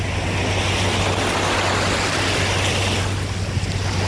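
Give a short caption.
Small waves breaking and washing up a sandy beach.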